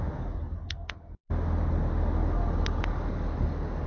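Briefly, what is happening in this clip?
Low rumble of wind buffeting a handheld microphone, with a few sharp clicks in pairs.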